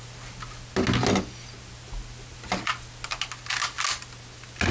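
Clear plastic Nerf Recon CS-6 accessories being handled and knocked on a tabletop: a series of sharp plastic clicks and knocks, loudest in a cluster about a second in and again near the end.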